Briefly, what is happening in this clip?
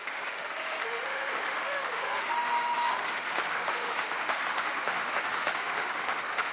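Concert audience applauding steadily after an orchestral piece.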